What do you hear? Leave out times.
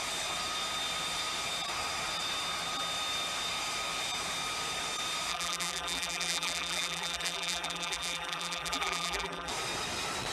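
F-35B jet engine running on the deck with a steady high whine over a rushing roar.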